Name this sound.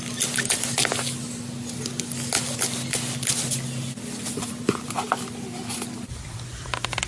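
slime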